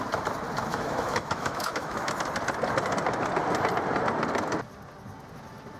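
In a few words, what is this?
miniature train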